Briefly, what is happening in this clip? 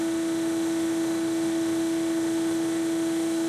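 A few light knocks and rattles.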